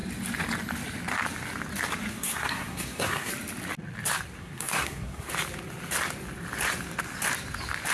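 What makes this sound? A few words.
footsteps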